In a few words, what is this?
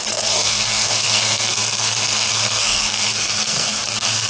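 frying food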